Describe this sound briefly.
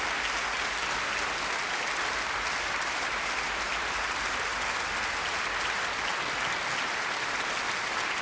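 Large concert-hall audience applauding steadily, a dense, even clapping that carries on without letting up.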